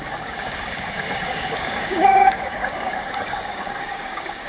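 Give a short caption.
Muffled underwater noise picked up through a camera housing on a scuba dive, with gurgling water and bubble sounds from the diver's breathing.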